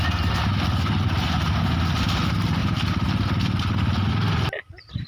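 Motorcycle being ridden along a muddy, rutted dirt track, heard from the rider's seat: steady engine and road noise that cuts off suddenly about four and a half seconds in, leaving only a few faint chirps.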